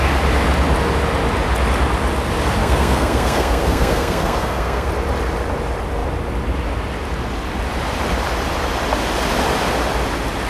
上楓港, 縱貫公路 Fangshan Township - Early morning at the seaside
On the coast, Sound of the waves, Traffic sound, Early morning at the seaside
Zoom H2n MS+XY